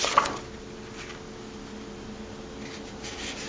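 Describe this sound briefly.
White cardstock being slid, folded and pressed flat by hand, in a few short bursts of paper rustling and rubbing.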